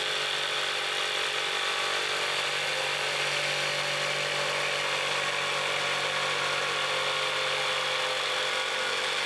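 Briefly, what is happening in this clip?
Corded DeWalt jigsaw running steadily at full speed, its blade cutting along a marked line through a wooden plank a little over 3/4 inch thick.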